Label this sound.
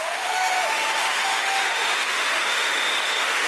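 audience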